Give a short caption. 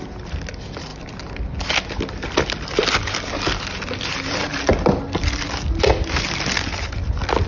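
Plastic courier mailer bag crinkling and rustling as it is handled and opened and its contents are pulled out.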